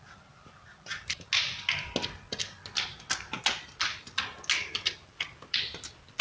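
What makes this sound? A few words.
paint applicator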